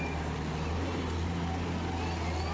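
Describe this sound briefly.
Diesel engines of a rear-loader garbage truck and a small grapple wheel loader running, their pitch stepping up and down as they work. Scattered clanks and knocks of bulk trash being handled.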